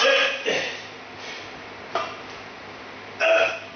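A man grunting and exhaling hard with effort as he swings a 135 lb barbell up in cheat curls. There is a loud grunt at the start, a weaker one just after, a short one about two seconds in, and another loud one near the end.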